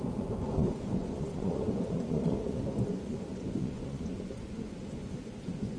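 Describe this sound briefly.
Long rolling thunder.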